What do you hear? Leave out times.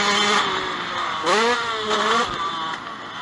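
Motocross dirt bike engine heard from on board, revving up and falling back again and again as the rider accelerates and shifts, with bursts of rushing noise.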